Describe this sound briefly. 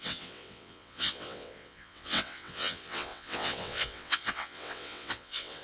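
Knife blade whittling a bamboo walking stick.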